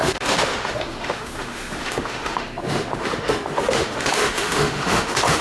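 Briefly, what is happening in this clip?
Gift-wrapping paper rustling and crinkling as it is handled and unrolled, a run of irregular crackles with a few soft knocks.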